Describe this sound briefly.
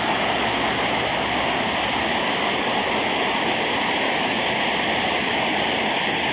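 Artificial waterfall: water falling and splashing in a steady, unbroken rush.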